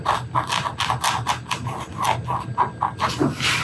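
White marker pen nib dabbing on mixed-media paper: a quick run of faint small taps, about five a second, then a short scratchy stroke near the end.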